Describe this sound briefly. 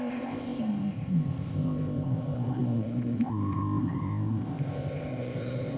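Stunt motorcycle engine revving.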